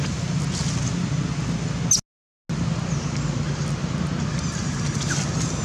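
Steady low mechanical hum over background noise, cutting out completely for about half a second a little over two seconds in.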